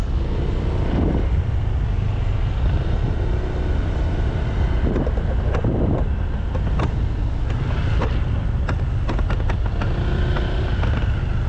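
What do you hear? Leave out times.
A motorcycle on the move: its engine runs under a heavy rush of wind across the microphone.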